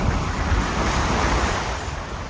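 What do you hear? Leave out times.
Sea surf washing on the shore, with wind rumbling on the microphone.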